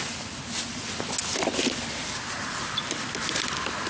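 Scattered light clicks and taps of a small screwdriver and hands working on an RC truck's plastic parts: a couple about one and a half seconds in, then a quick run of them near the end.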